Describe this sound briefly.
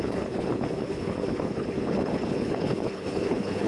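Motorcycle riding along at steady speed: the engine running under wind rushing across the microphone.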